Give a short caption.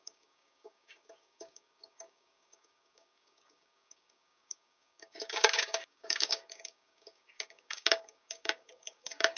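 Irregular clicks, taps and clinks of a printed circuit board, solder wire and tools being handled and set down on a workbench.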